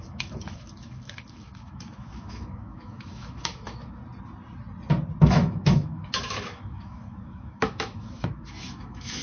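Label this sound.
chopsticks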